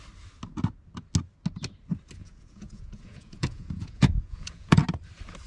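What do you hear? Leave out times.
Irregular clinks, clicks and knocks of metal hand tools and parts being handled during work on a car.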